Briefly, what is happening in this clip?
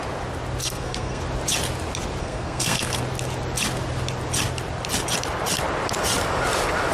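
A knife blade shaving a wooden stick into tinder.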